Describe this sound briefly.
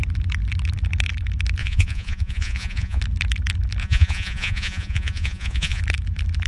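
Rapid crackling of raindrops hitting the camera over a loud, low, steady rumble.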